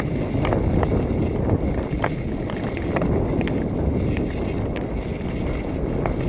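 Mountain bike rolling along a dirt singletrack: a steady low rumble of tyres on dirt and air rushing past, with scattered sharp clicks and rattles from the bike over the rough ground.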